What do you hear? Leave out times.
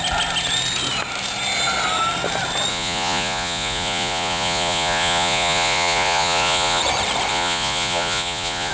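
Many short honking and squawking bird calls over a steady low hum.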